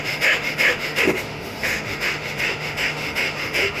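A man's rapid, forceful exhalations through the nose, about three a second with a brief pause about one and a half seconds in: a yogic breathing exercise that pushes the breath out in short strokes.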